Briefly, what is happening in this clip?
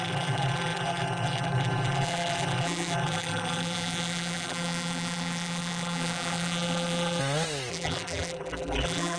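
Two-stroke chainsaw running at full throttle while cutting through wood, its pitch wavering slightly under load.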